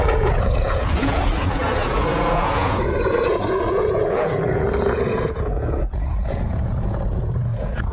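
Continuous, drawn-out beast roaring and growling, a werewolf roar from a horror soundtrack.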